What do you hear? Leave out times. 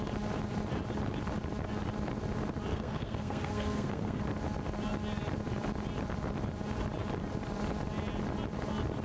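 Quadcopter drone hovering overhead, its propellers and motors giving a loud, steady buzzing hum.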